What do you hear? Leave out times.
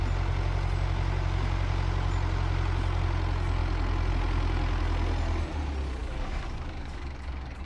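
Farm tractor's diesel engine running steadily at working revs while its front loader carries a heavy winch.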